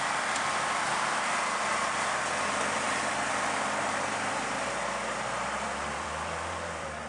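Road vehicle running: a steady engine and road noise that eases off slightly near the end.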